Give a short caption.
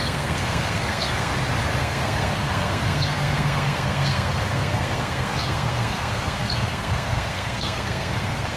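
Outdoor ambience.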